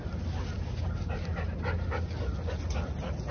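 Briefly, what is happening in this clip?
A dog panting close by, over a steady low rumble.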